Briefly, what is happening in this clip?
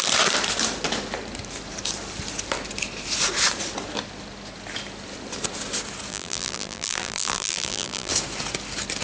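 Foil Pokémon booster pack wrapper being torn open and crinkled.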